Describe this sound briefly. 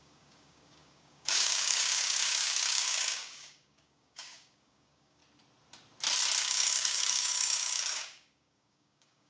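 Power ratchet running in short bursts, about a dozen on-off runs of varying length with pauses between, as the rocker arm nuts of an engine's cylinder head are spun loose.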